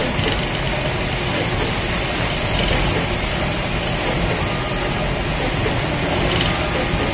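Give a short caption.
Steady road noise inside a moving camper van's cab: engine running and tyres on wet pavement.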